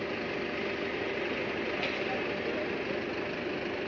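Flatbed wrecker truck's engine running steadily with its hydraulic system engaged, an even hum while the rear wheel-lift controls are worked. A small click about two seconds in.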